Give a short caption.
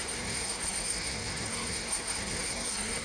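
Detroit Diesel Series 60 inline-six turbodiesel running at full throttle under full dynamometer load, held steady at about 2,100 rpm. It makes a loud, even roar with a steady high whistle above it.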